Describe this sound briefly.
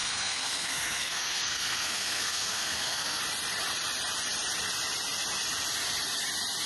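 Muddy floodwater rushing down a street in a torrent: a steady hissing rush of churning water.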